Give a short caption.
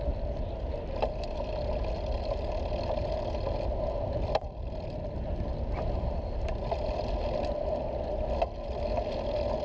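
Steady wind and riding noise on a bicycle-mounted camera's microphone as the bike rolls along city streets.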